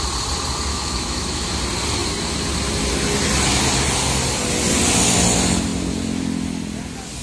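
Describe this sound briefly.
Diesel coach engines idling close by.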